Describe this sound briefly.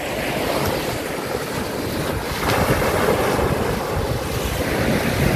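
Small waves breaking and washing up a sandy shore, swelling and fading several times, with wind buffeting the microphone.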